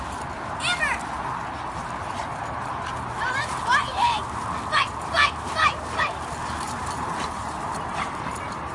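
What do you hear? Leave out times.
Dogs barking and yipping in play.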